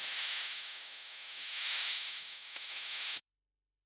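Small rocket motor burning, a loud steady hiss that cuts off suddenly after about three and a half seconds.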